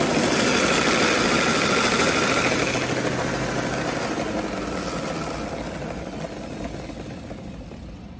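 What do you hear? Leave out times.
Motor of a 3D floor polisher with vacuum cleaner running with a steady whine.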